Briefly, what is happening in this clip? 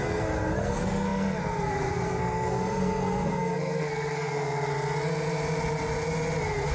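FPV quadcopter's brushless motors and propellers whining, the pitch rising and falling with the throttle as it flies. The sound is picked up close, by the camera on the quad itself.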